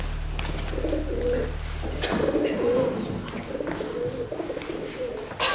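Pigeons cooing in short, repeated warbling phrases. A low held harmonium chord cuts off about two seconds in, and a few knocks come near the end.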